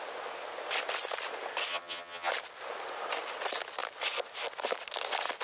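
Fine-tip ink pen drawing on sketchbook paper: faint, quick scratchy strokes one after another, with short pauses between them.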